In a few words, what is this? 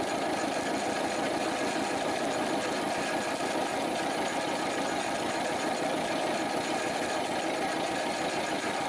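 milling machine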